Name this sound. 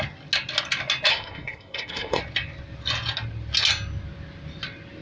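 metal frame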